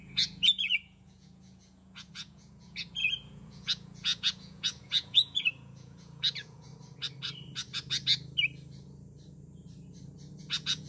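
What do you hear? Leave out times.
Sooty-headed bulbul (kutilang) calling in a lively run: repeated bursts of quick chattering notes mixed with short whistled notes, with pauses between bursts.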